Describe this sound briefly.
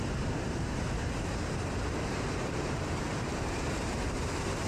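Heavy surf washing and breaking over rocks, a steady rush of white water, with wind buffeting the microphone.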